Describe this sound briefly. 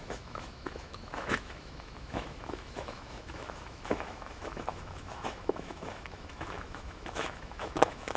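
Footsteps of one person walking at an even pace over stony, grassy ground.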